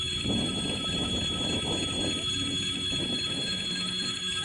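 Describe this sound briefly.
Railway crossing warning bell ringing without a break.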